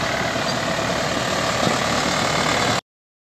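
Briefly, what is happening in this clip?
Farm tractor engine running steadily as it tows an air-blast orchard sprayer, growing slightly louder.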